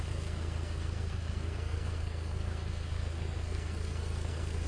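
Land Rover Defender Td5's five-cylinder turbodiesel engine running steadily at idle as the truck creeps slowly onto a seesaw obstacle.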